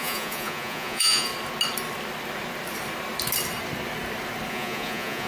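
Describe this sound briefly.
Metal fork clinking against a ceramic bowl while picking up food: several short, light clinks.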